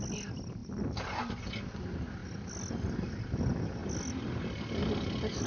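Safari game-drive vehicle's engine idling with a steady low rumble, with short high chirps every second or so.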